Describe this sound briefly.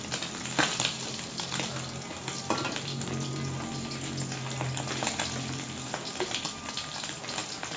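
Pindang fish frying in hot oil in a wok: continuous sizzling and crackling. A metal spatula scrapes and knocks against the wok now and then as the fish is turned.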